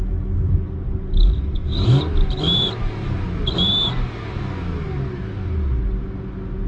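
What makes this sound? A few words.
car exhaust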